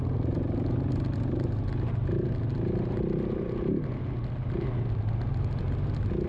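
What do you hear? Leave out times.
Motorcycle engine running at low speed on a snowy gravel track.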